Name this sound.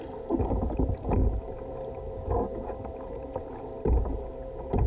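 kayak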